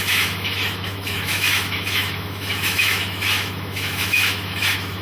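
Film scanner running film through its transport: a steady low hum with a soft rhythmic rustle about three times a second, and a sharper click roughly every second and a half.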